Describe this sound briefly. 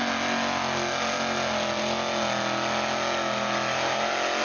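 Mud-bogging truck engines revving hard under load, pitch rising and falling as the tires churn through deep mud.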